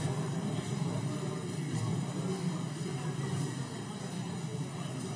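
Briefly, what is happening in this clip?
Indistinct murmur of many people talking in a large chamber, over a steady low rumble.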